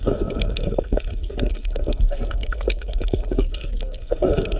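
Steady bubbling water: many small pops over a low rumble.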